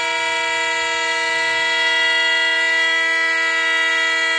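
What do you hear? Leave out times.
Several plastic toy trumpet horns taped into the neck of a big inflated balloon, blown by the air escaping from it, sounding together as a steady chord of horn tones.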